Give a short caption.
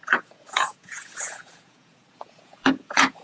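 Scattered clicks and knocks of a clear acrylic stamp block being handled and set down on paper on a tabletop.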